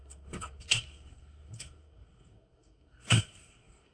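Bypass secateurs cutting through the top of a Japanese white pine's trunk: a few faint clicks in the first two seconds as the blades bite, then one sharp snip a little over three seconds in as the cut goes through.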